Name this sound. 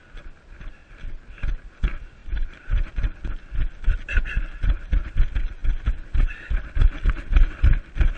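footsteps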